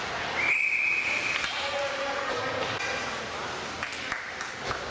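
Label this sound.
whistle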